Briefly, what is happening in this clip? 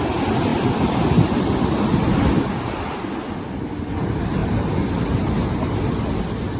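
Sea surf breaking and washing over shoreline rocks, a steady rush of water.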